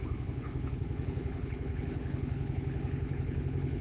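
Engine of a passing river boat chugging steadily at about eight beats a second, growing a little louder near the end.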